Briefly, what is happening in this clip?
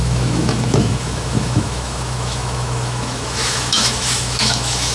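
Metal spatula scraping and clinking against a stainless steel wok as pork and cauliflower are stir-fried, over a steady sizzle.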